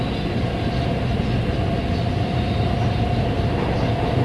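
Cabin noise of a Taipei Metro C381 train running between stations: a steady rumble of wheels on rail with a faint steady whine above it.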